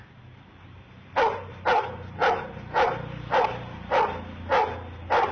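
Golden retriever barking a steady series of single barks, about two a second, starting about a second in: the dog counting by barking on cue.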